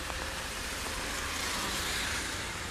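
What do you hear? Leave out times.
Traffic on a rain-soaked road in steady rain: auto-rickshaw and car engines running and tyres hissing on the wet asphalt under an even rain hiss.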